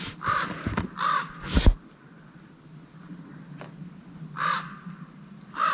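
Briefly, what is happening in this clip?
Elk bugle.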